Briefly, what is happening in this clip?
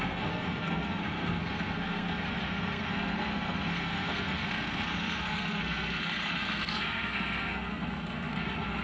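Heavy diesel engines of earthmoving machines running steadily.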